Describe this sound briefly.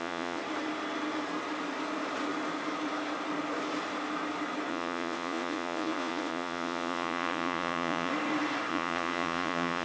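Curry roux factory production machinery running with a steady hum and whir.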